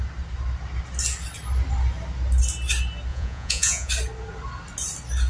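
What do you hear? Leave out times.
Metal spoon clinking and scraping against a stainless steel bowl and plate as curry is spooned onto rice: about seven irregular sharp clinks over a low rumble.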